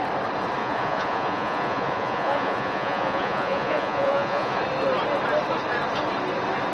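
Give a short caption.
CP 2000 series electric multiple unit running, heard through an open carriage window as a steady rush of wind and track noise that holds at one level, with voices over it.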